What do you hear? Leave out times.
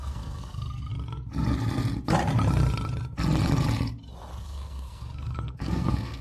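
A big cat growling and roaring.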